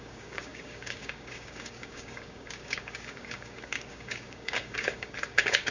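Plastic taco seasoning packet crinkling as it is shaken and squeezed empty over a pot: scattered light crackles that grow denser and louder near the end.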